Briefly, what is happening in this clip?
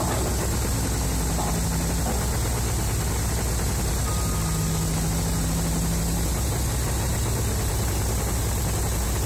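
Heavy diesel engine idling steadily, with a low hum that comes and goes several times.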